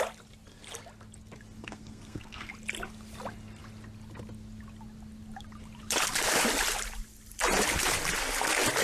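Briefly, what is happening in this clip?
A hooked northern pike splashing at the surface beside a kayak as it is netted.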